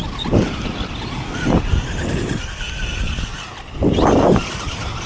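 Electric RC trucks driving on dirt, their motors giving a steady high whine, with a few short louder rushes of noise; the loudest comes about four seconds in.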